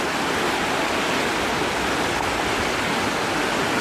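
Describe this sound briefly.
Flood-swollen stream rushing fast over stones and along its bank: a steady rush of water.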